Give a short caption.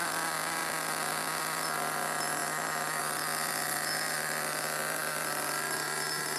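Small nitro glow engine of a Hot Bodies Tornado RC car running steadily at a high-pitched buzz, on fuel about 14 years old, and running well.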